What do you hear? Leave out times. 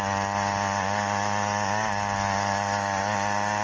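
Small petrol engine of a 68 cc mini weeder running at a steady high speed under load while its rotary tines churn soil.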